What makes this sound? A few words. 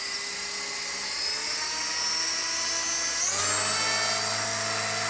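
RC helicopter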